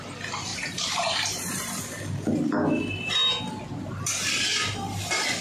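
Metal spatula stirring thin, watery spice gravy in a metal kadai: irregular sloshing of liquid with scrapes of the spatula against the pan.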